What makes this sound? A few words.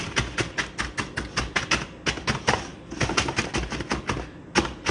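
utensil tapping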